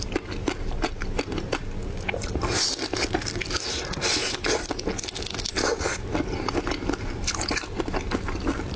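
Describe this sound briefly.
Close-miked mouth sounds of raw shrimp topped with fish roe being bitten and chewed: dense wet crackling and many small clicks and pops, in several louder clusters as fresh bites are taken.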